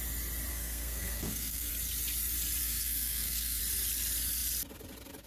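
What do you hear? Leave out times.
Kitchen faucet running a stream of water onto a rusty cast iron grill pan in a stainless steel sink.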